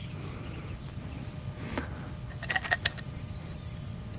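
Light metal clicks and clinks of small metal pellet tins being picked up and handled, one click about two seconds in and a quick run of them just after, over a faint steady high tone.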